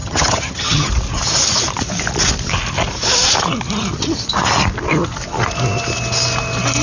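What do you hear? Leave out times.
French bulldogs breathing and snorting close to the microphone, in short noisy bursts.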